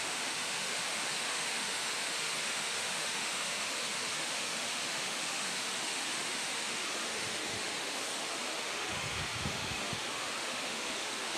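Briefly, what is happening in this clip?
Shallow rocky stream rushing over stones, a steady rush of water.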